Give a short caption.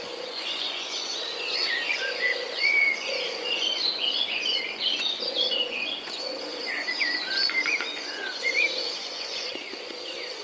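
Birds chirping over a steady, high insect trill.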